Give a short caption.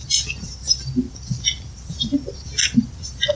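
Footsteps through dry forest litter.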